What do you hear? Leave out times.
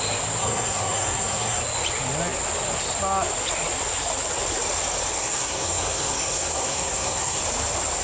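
Steady, unbroken high-pitched trilling of a summer insect chorus, such as crickets or katydids, over the low rush of the stream's running water.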